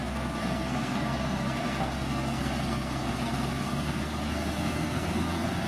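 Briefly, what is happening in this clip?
Heavy diesel road-construction machinery running steadily, a constant low engine drone whose pitch shifts a few times.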